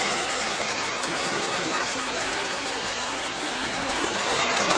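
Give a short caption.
Steady heavy rainfall.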